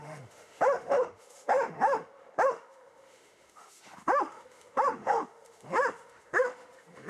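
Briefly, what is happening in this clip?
Jämthund (spitz-type elkhound) barking at a bear in quick volleys of several barks.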